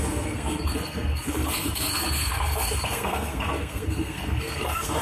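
Passenger coaches rolling past at low speed as the train pulls into the station, their wheels clacking and clanking over the rail joints.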